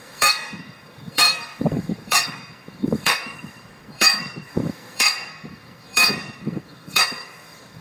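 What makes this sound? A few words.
hammer on steel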